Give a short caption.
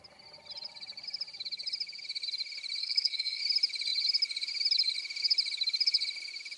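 Evening wildlife ambience: scattered short bird chirps.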